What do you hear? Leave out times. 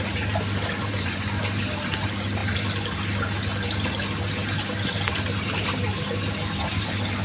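Water trickling steadily through a hydroponic growing channel, with a low steady hum underneath.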